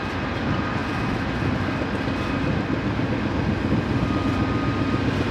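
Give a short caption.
Norfolk Southern diesel freight locomotive approaching under power, its engine exhaust smoking, with a steady rumble that grows louder as it nears.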